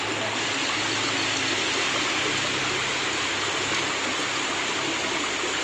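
Shallow forest stream running over rocks: a steady, even rush of water that cuts off suddenly near the end.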